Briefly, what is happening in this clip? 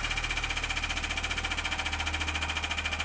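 Hydraulic press pump running with a fast, even pulsing as the ram lowers onto a Rubik's cube.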